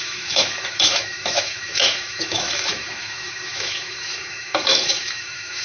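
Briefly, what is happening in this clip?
Wooden spatula scraping and knocking against an aluminium wok as julienned vegetables are stir-fried, over a faint sizzle. A handful of sharp knocks.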